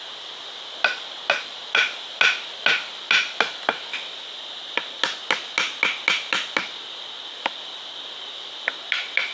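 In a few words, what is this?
wood knocking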